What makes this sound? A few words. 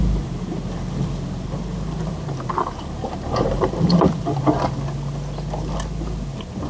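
jeep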